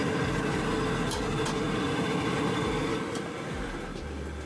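Gas stove burner just lit, running with a steady rushing flame under the pot, with two light clicks; it quietens about three seconds in.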